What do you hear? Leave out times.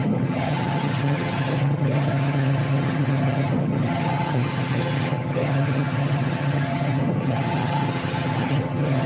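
Large-format printer with an XP600/DX11 printhead printing.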